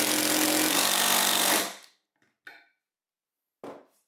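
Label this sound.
impact driver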